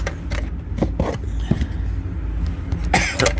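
Scattered light knocks and clicks of objects being handled, over a steady low hum, with one louder, breathy burst like a cough about two and a half seconds in.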